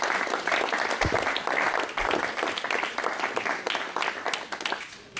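Studio audience applauding with many hands clapping; the applause thins out and dies away near the end.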